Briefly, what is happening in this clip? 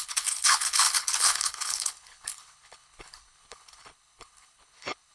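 Trading-card pack wrappers being torn open and crinkled.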